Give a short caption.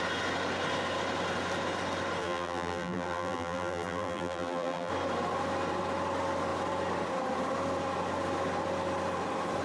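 Siemens Desiro electric multiple units on the move.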